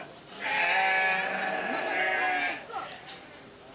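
A young goat bleating: one long, loud bleat of about two seconds, starting about half a second in.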